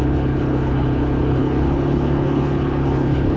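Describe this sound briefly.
Arctic Cat ATV engine running at a steady pace as the quad is ridden along, a constant low engine note that holds without revving up or down.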